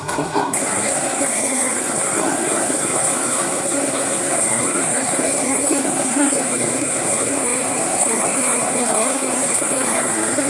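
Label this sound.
water tap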